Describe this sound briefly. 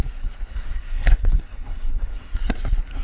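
Downhill mountain bike run heard from a helmet camera.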